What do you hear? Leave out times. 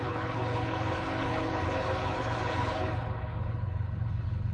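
Diesel freight locomotive horn sounding a series of blasts, mostly long with one short one, the warning pattern for a grade crossing. Between the blasts the passing train makes a loud, steady rumble, with wheels clacking on the rails.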